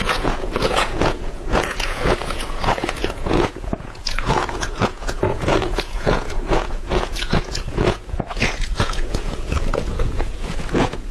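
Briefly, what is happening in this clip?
A person biting and chewing frozen matcha ice, a dense run of crisp crunches and crackles that goes on without a break.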